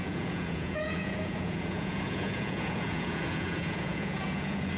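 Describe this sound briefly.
Chinese-built long-distance passenger train passing close by, its coaches rolling and clattering over the rail joints, with a steady high-pitched tone running through the noise.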